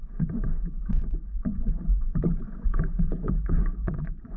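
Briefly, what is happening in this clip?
Water splashing and slapping against a paddleboard, with many irregular knocks and thuds.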